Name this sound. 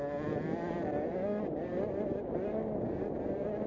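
minibike engine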